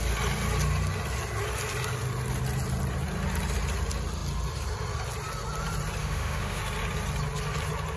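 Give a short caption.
Radio-controlled crawler trucks' electric motors and gears whining, the pitch rising and falling with the throttle, over a steady low rumble.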